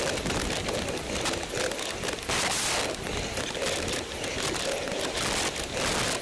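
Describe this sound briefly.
Loud wind buffeting the microphone of a camera carried down a rough dirt trail, mixed with steady rattling and knocks from the ride.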